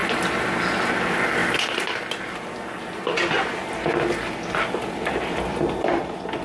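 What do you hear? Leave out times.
A spatula stirring vegetables in a frying pan.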